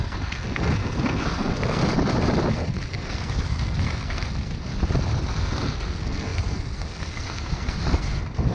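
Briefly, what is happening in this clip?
Wind rushing and buffeting over an action camera's microphone while skiing down a groomed snow run, mixed with the scrape of edges over packed snow that swells now and then as the turns bite.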